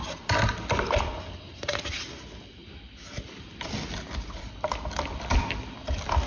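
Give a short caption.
Plastic toy tractor being handled and pulled apart by hand: irregular clicks, taps and knocks of hard plastic parts.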